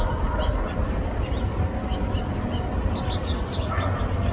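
Backyard outdoor ambience: small birds chirping in short, scattered calls over a low rumble and a faint steady hum of distant traffic.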